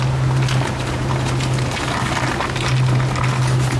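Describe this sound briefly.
Tarp fabric rustling and crinkling as it is handled, in short scattered rustles and clicks over a steady low hum.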